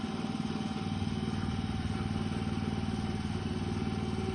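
Small gasoline engine running at a steady speed, with an even hum and a fixed higher tone.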